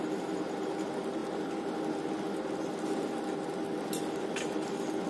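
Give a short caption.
Steady drone of the research ship's deck machinery, holding several even tones without change.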